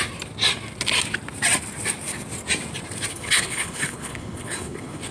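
A Shiba Inu playing with a toy: a string of short, irregular scratchy rustles, the loudest about three seconds in.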